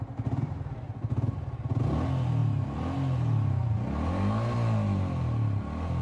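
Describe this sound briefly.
Yamaha R15's single-cylinder four-stroke engine, with its stock exhaust, running at idle.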